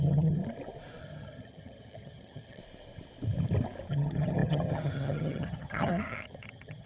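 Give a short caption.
Scuba diver breathing through a regulator underwater.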